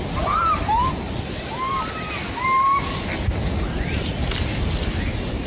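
Japanese macaques giving short, clear coo calls, each rising and falling in pitch. A cluster comes about half a second in and another a second or two later, over a faint outdoor background.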